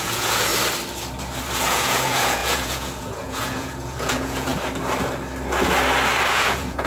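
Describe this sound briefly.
Tissue wrapping paper rustling and crinkling in bursts as it is pulled away from a statue base packed in a styrofoam box.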